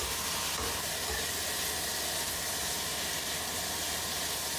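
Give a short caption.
Chicken pieces frying in a wok with a steady sizzle, stirred with metal tongs.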